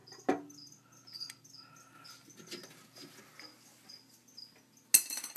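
Crickets chirping steadily, with scattered clicks and knocks of a small glass vial against a plastic container, the sharpest about half a second in. Near the end comes a loud, brief burst of handling noise.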